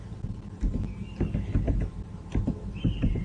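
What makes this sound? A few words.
keyboard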